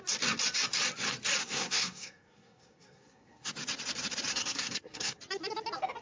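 Hand saw cutting through a thin wooden pole with rapid back-and-forth strokes, in two runs with a pause of about a second and a half between them.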